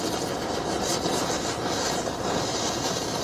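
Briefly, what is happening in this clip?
Chakri ground-spinner firework burning with a loud, fizzing hiss as it sprays sparks.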